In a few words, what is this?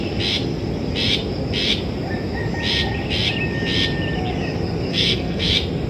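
shrike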